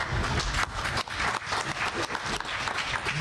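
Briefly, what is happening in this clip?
Audience applauding, many hands clapping quickly and irregularly.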